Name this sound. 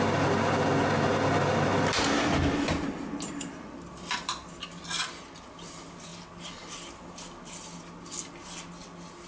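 air fryer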